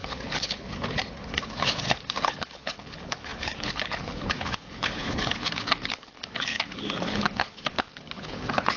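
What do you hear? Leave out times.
Clear plastic clamshell packaging crackling and crinkling as hands work it open, with the paper insert rustling as it is pulled out, in a dense run of irregular small clicks and crackles.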